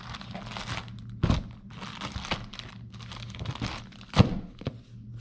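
Plastic packaging bags crinkling and rustling as parts are handled over a cardboard box, with a couple of thunks of things being set down, the loudest about four seconds in. A steady low hum runs underneath.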